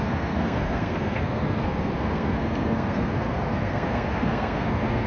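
Steady city street noise: a low, even rumble of road traffic.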